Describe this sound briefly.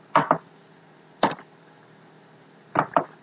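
Computer keyboard keystrokes.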